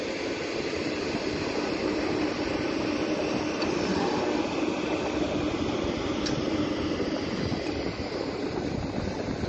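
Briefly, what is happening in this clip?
Hydraulic excavator's diesel engine running under load as it digs and swings, with a steady low hum that grows louder for two long stretches, and a couple of sharp clicks.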